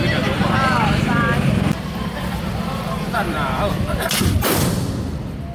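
Two loud firework blasts from large salute tubes set on the street, in quick succession near the end, the second trailing off.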